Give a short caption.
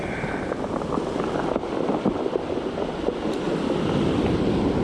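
Surf breaking and washing over a pebble beach, swelling and easing, with wind rumbling on the microphone.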